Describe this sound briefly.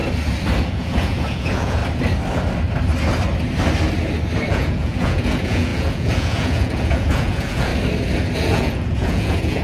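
Long freight train of open-top wagons rolling past.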